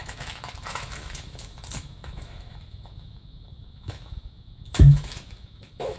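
Small clear plastic toy packet crinkling and rustling as it is bitten and torn open, with a single loud thump about four and a half seconds in.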